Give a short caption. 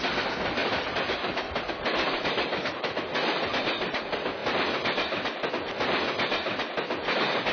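Passenger train in motion, heard from inside the carriage: a steady running noise of wheels on the rails with a dense scatter of small knocks and rattles.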